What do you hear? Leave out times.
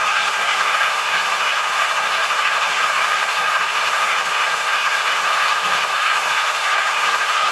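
Motor and gear drive of a Trix HO-scale SNCF 241 A model steam locomotive running with its wheels turning: a steady whirring with mechanical rattle.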